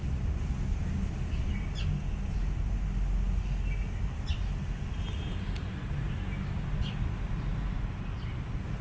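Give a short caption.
Outdoor ambience.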